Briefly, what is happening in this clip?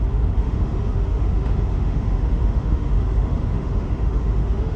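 Vehicle engine idling with a steady low rumble, heard from inside the cab, with a few faint clicks.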